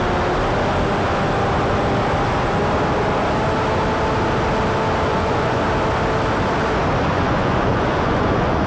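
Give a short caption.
Airflow rushing over the onboard camera of an RC flying wing, with the steady whine of its Emax 2207 1900kv brushless motor turning a 7x6 folding prop.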